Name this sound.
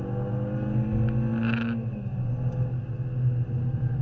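car engine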